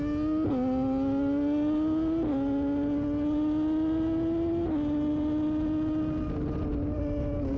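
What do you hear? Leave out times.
BMW S1000R sport motorcycle's inline-four engine, heard from the rider's own bike.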